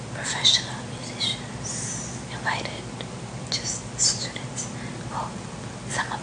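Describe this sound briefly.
A woman whispering close to the microphone, a continuous breathy ramble of hushed syllables, over a steady low hum.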